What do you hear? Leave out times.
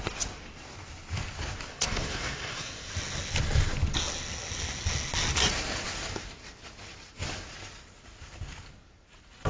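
Degus rustling and scrabbling through dry hay and torn paper nesting material, with sharp crackling clicks now and then among softer rustling.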